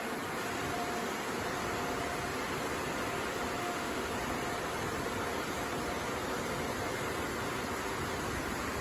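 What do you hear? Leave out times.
Liquid Force touchless car wash machine running: a steady rushing noise with a faint whine that comes and goes.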